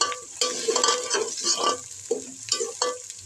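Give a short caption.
A metal spatula stirring and scraping chopped onions and whole spices frying in ghee in a metal pot, over a steady sizzle.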